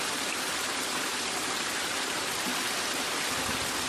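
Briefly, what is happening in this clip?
Rushing water of a fast-flowing, muddy stream and waterfall, a steady even wash of noise.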